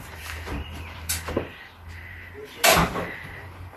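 A couple of light clicks, then one sharp knock about three seconds in, over a faint steady hum.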